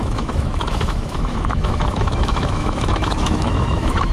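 Orbea Wild FS electric mountain bike ridden over rough ground: irregular knocks and rattles over a steady rumble, with heavy wind noise on the microphone.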